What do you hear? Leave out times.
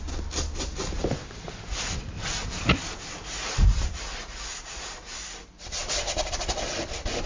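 Paintbrush scrubbing paint onto paper.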